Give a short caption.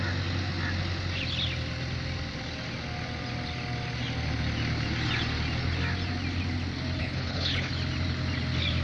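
Farm tractor's diesel engine running steadily while it pulls a tillage implement across loose soil.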